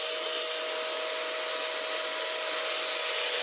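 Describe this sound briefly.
Table saw switched on and running with a steady whine while a strip of MDF is cut.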